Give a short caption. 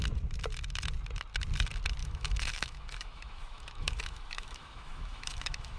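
Strong storm wind buffeting the microphone: a heavy low rumble in gusts.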